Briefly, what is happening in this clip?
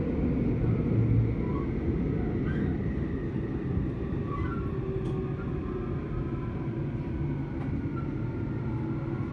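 Seoul Metro 4000-series subway train running on track, heard from inside: a steady rumble and rail noise.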